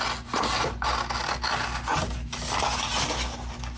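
Scissors cutting through a sheet of patterned scrapbook paper: a series of short snips, about one every half second, as the blades follow a pencil line.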